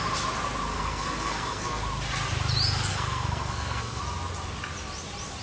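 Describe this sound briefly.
A bird calling repeatedly.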